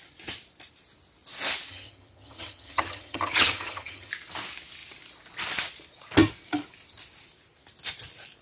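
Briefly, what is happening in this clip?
Dry leaf litter and twigs rustling and crackling underfoot and under hand as a person moves through forest undergrowth, in irregular snaps and crunches.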